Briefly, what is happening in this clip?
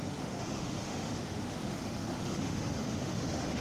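Surf breaking on a sandy beach: waves rushing up the sand as swash and draining back as backwash in a steady wash of noise.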